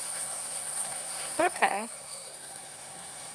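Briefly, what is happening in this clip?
Insects in the woods giving a steady, unbroken high-pitched trill.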